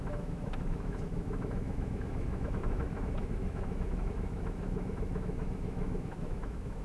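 Vehicle engine running steadily at low speed, with tyres rolling over a dirt lane and many small clicks and rattles.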